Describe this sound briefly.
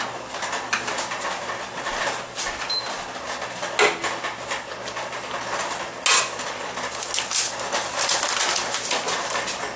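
A spoon stirring frozen berries in a stainless steel pot, scraping the bottom and knocking against the sides.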